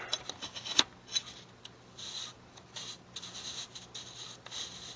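Small handling noises on a hobby workbench: a sharp click about a second in, then four short, soft scratching sounds.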